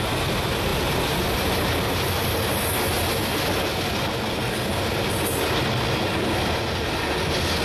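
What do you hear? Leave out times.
Loaded coal hopper cars of a freight train rolling past at close range: a steady, loud rumble and rattle of steel wheels on rail that does not let up.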